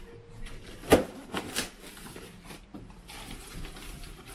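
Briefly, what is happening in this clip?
Cardboard box being opened and handled: rustling and scraping of cardboard and packing.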